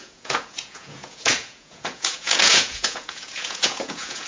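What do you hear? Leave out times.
Scattered rustling and soft knocks of a person shifting on a bed and handling a paper notebook, its pages rustling as it is opened.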